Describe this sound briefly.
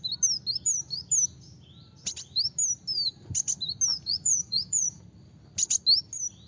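Ruby-cheeked sunbird singing.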